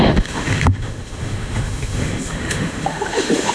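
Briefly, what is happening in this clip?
Spinning reel and surface popper being fished.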